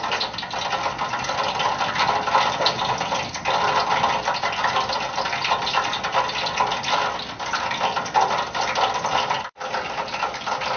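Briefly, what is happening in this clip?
Gas burner under a pan of frying oil running with a steady rushing roar while the oil heats.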